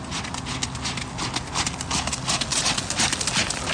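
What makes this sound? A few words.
horse hooves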